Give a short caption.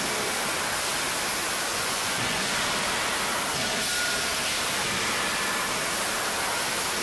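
Steady din of a forging shop with its forging hammers and presses running: a loud, even hiss in which no separate hammer blows stand out.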